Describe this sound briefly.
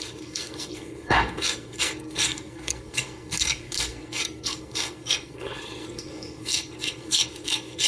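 Handheld metal fish scaler scraping the scales off a silver pomfret.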